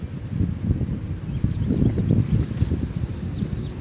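Wind buffeting the microphone: an uneven, gusty low rumble that swells and fades.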